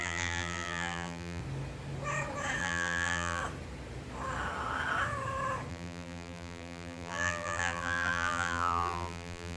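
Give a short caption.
Persian cat in heat yowling.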